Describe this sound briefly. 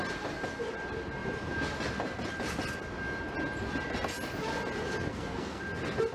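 Freight train of covered hopper cars rolling past at speed: a steady rumble with the clatter of wheels over the rails. A thin, steady high-pitched tone sounds over it throughout.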